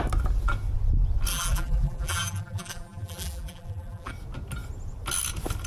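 Socket ratchet clicking in several short bursts as it backs the propeller nut off an outboard's prop shaft, with pauses between the strokes.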